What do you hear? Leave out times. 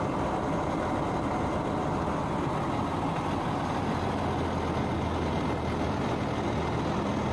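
International DT466 straight-six diesel engine of a 2005 International 4400 fuel truck idling steadily.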